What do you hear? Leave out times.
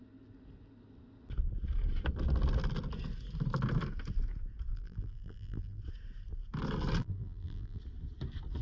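A faint steady hum.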